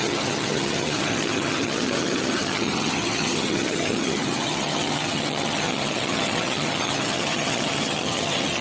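Waterfall rushing steadily: an even, unbroken wash of falling water over rock.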